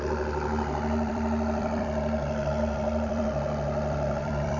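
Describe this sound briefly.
An engine idling steadily: a continuous low hum with no revving.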